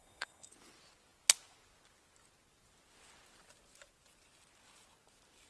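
Small campfire of dry kindling crackling, with a few sharp pops. The loudest pop comes about one and a half seconds in, and faint ticks follow.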